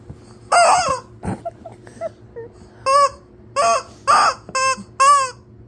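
Squeaky rubber chicken dog toy squawking as a dog bites and squeezes it: one long squawk about half a second in, then five short squawks in quick succession in the second half. The squawks are loud.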